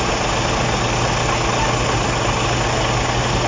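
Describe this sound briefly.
Heavy diesel engine running steadily while a mobile crane lowers a piling machine.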